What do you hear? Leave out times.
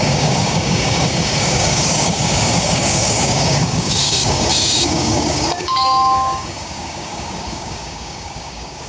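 Multiple-unit passenger train passing close by.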